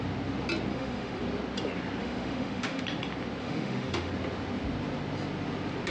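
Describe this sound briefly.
Scattered light metallic clicks and clinks, about eight of them at uneven intervals, as tractor fuel-system parts and hand tools are handled, over a steady background whir.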